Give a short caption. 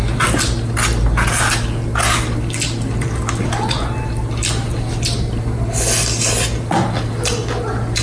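Close-up eating sounds from a person and a baby monkey eating noodles: chewing and mouth smacks with a few slurps, and chopsticks clicking against a bowl.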